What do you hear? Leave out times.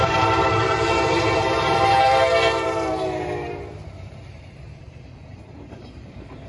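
A freight locomotive's multi-chime air horn sounds in three blasts, the last one long and dropping in pitch as the locomotive passes.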